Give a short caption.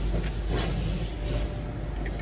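Soap foam and water spraying onto a car's windshield and body in an automatic tunnel car wash, heard from inside the car's cabin over a steady low rumble.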